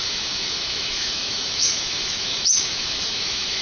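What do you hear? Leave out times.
Forest ambience: a steady high insect drone.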